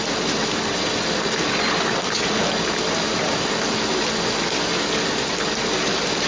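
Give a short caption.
A steady machine hum holding several low tones, over a hiss of running water, with scattered knocks and clicks.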